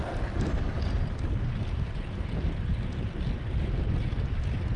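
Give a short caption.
Wind buffeting the microphone of a camera on a moving bicycle: a steady low rumble, with occasional light clicks.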